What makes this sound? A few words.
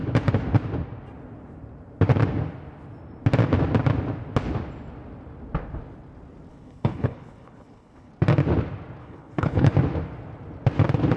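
fireworks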